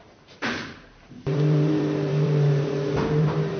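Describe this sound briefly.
Wooden boards rubbing and scraping against each other as they are handled, in faint scattered strokes.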